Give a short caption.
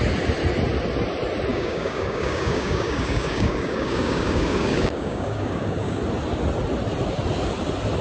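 Surf breaking on a sandy beach, a steady wash of waves, with wind buffeting the microphone in gusts. The background changes abruptly a few times as the shots cut.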